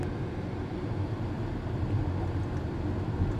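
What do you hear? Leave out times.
Steady engine and road-noise rumble inside a moving car's cabin.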